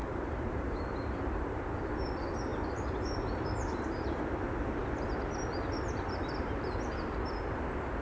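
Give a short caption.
Outdoor ambience: small birds chirping on and off over a steady low rumble.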